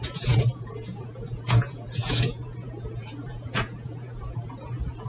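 Tarot cards being drawn from the deck and laid down on a cloth-covered table: a handful of short, sharp card clicks and snaps, one of them a slightly longer slide, over a steady low hum.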